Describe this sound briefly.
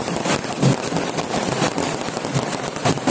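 Firecrackers going off in a long continuous run, a dense, rapid crackle of many small pops and bangs.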